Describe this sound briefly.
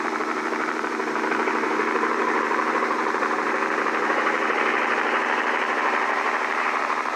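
Small crop-spraying helicopter flying low toward the microphone, its engine and rotor growing steadily louder.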